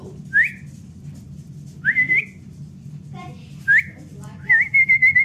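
A person whistling to call a puppy's attention: three short rising whistles, then a longer warbling trill near the end.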